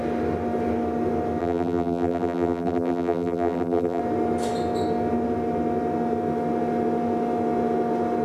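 1977 DEVE hydraulic elevator running, the car travelling in the shaft with a steady hum of its hydraulic drive, holding two fixed tones over a rushing noise. A brief pair of high chirps sounds about four and a half seconds in.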